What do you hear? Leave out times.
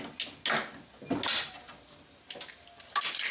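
Metal hardware handling: a washer and nut being fitted onto a bolt through a steel electrical box, heard as a run of scrapes and clicks.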